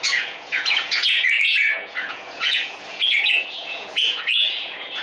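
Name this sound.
bulbul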